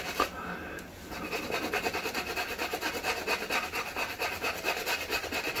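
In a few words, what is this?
shaving brush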